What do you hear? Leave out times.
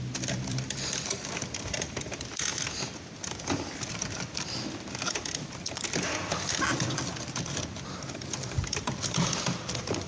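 Irregular small clicks, taps and rustling from hands handling the wiring and plastic plug-in connectors on a ceiling cassette air-conditioner's control board.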